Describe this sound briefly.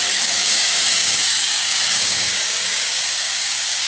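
High-pressure foam lance spraying snow foam onto a truck, a steady loud hiss of the jet.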